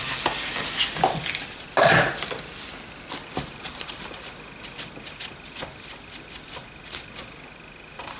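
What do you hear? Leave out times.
Steel cuticle nippers snipping at a stubborn corner of cuticle: a few sharp clicks.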